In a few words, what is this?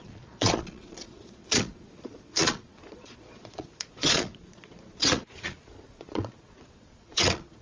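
slime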